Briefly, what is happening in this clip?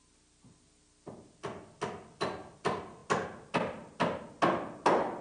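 A hammer driving nails to fasten a hardened-steel striker plate onto a board over the gas tubing. There is a light tap.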